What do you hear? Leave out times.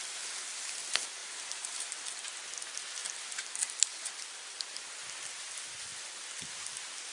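Turkey grilling over a fire: a steady sizzling hiss with scattered sharp crackles.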